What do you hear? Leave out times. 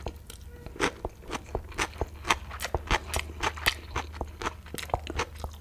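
Close-miked mouth sounds of a person eating: a mouthful of spicy Korean mixed noodles taken in.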